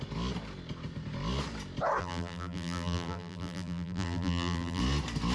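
Small engine of a Polaris Predator kids' quad revving up and down over and over as it is ridden. A dog barks once, loudly, about one and a half seconds in.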